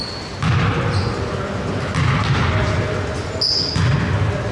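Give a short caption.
A basketball bouncing on a hardwood gym floor in a few sharp knocks that echo around the hall, with short high squeaks of sneakers on the court between them.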